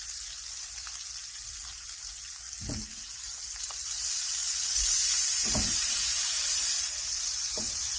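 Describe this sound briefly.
Swai fillets frying in olive oil and butter in a skillet.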